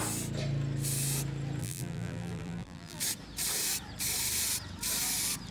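Spray paint hissing in short repeated bursts as silver paint is sprayed onto a metal stroller frame. A low steady hum runs underneath and stops about two and a half seconds in.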